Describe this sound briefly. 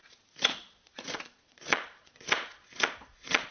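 Chef's knife chopping green onions on a wooden cutting board.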